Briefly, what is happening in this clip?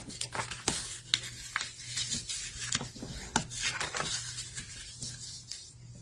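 Bone folder scraped and rubbed firmly along the scored folds of a square of patterned paper, burnishing the creases.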